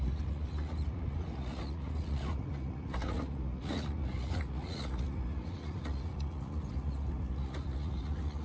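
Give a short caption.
Electric radio-controlled truck's motor and gear drivetrain running steadily as it crawls over a rock pile.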